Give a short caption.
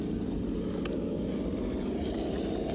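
Traxxas TRX-4 RC rock crawler's brushless motor and drivetrain running as it climbs a loose rock pile, with tyres crunching and scraping over the stones and a steady low rumble underneath.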